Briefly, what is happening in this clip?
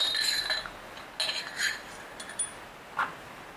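Irregular clinks and knocks of metal motorcycle fork parts, a chromed fork tube and its bushes, being picked up and handled on a stainless steel workbench.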